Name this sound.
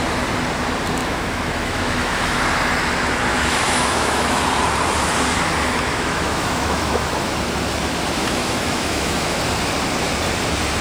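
traffic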